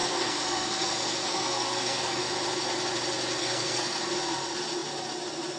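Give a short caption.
My Project wood band saw running free, not cutting: a steady motor hum with the blade running.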